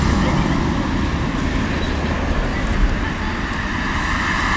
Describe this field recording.
passers by and traffic over the river Manzanares.